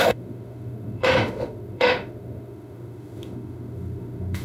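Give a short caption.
Abrasive scrubbing on a rusty steel drill bit to strip the rust, in three long stretches.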